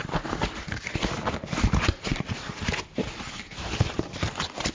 Unpack the gift box
karton, box, packet, geschenk, wrap, cardboard, gift, pappe, rustle, wrapping-paper, carton, case, papier, open, paper, unpack